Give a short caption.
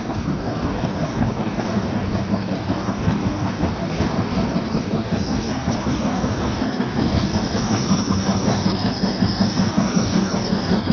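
Paper-cup-fan die-cutting and punching machine with inline printer running at speed: a dense mechanical clatter with a fast, even rhythm of punching strokes.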